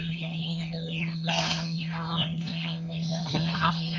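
A brood of ducklings peeping, many short falling chirps overlapping without a break.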